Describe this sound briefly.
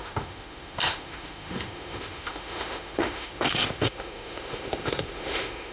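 Quick-grip bar clamps being squeezed onto a glued wooden assembly and handled on a workbench.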